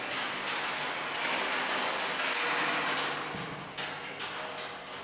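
Metal spoons driven by a small motor inside a hanging steel oil drum, clattering and scraping against the drum wall in a continuous metallic rattle. It swells to its loudest about two seconds in.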